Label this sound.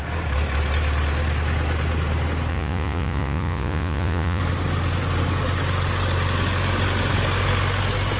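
truck engine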